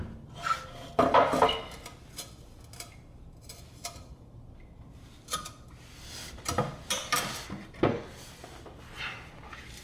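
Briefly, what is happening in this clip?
Irregular metal clanks, knocks and rattles from a car's exhaust pipe and muffler being worked loose and handled by hand.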